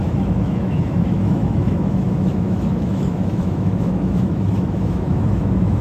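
Large motor yacht's diesel machinery running with a steady low rumble.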